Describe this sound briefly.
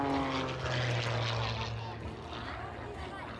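Extra 300 aerobatic monoplane's propeller engine droning overhead.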